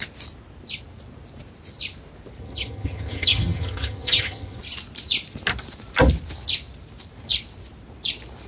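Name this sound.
bird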